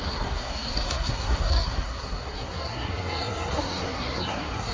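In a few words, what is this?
insect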